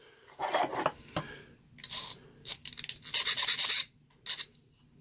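A flat hand file rasping along the cut edges of a small model truck cab, in short scraping strokes; the longest and loudest run of quick strokes comes about three seconds in, with softer scraping and handling before it.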